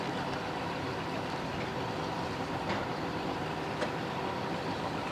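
A van's engine running as it pulls a boat trailer up the launch ramp, with a high, noisy screech starting near the end, like tyres spinning for traction on the wet ramp.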